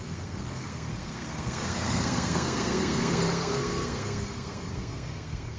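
A road vehicle passing by: a steady rush of traffic noise that swells to a peak about halfway through, then fades.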